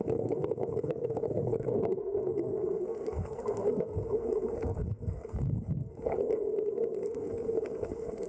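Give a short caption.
Underwater sound picked up by a camera held below the surface.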